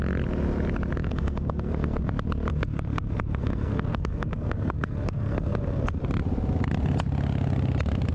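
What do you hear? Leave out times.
Yamaha Raptor 660 ATV's single-cylinder four-stroke engine running under way, its pitch rising and falling as it is throttled on and off.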